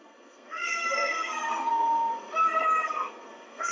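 Two drawn-out, high-pitched calls of about a second each, steady in pitch, the second dropping away at its end, with a short third one near the end.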